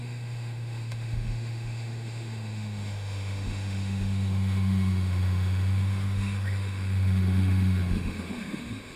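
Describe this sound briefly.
Jet ski engines running at low speed.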